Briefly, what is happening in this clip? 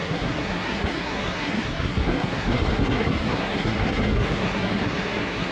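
Thunderstorm: steady rain.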